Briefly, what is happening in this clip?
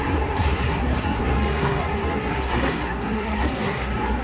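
Large boring machine's long boring bar turning in its outboard support bearing while cutting, a steady machine noise with a constant high whine and a low rumble.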